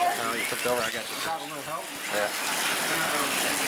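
Indistinct voices of people talking for the first couple of seconds, over a steady background hiss.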